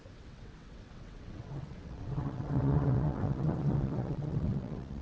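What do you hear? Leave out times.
Thunderstorm: steady rain with rolls of thunder.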